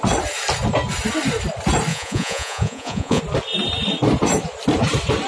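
ICF passenger coaches rolling slowly past, their wheels knocking irregularly over rail joints and points, with the loudest clacks a little past the middle. A brief high tone sounds about three and a half seconds in.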